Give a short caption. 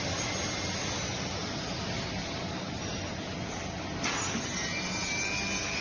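Roller-blind fabric cutting machine running, a steady mechanical whirring hiss.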